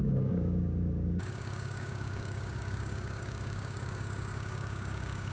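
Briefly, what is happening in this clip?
BMW N52 inline-six engine starting: a brief crank, the engine catches and flares up loudly.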